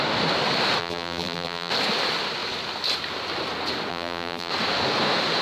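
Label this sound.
ocean waves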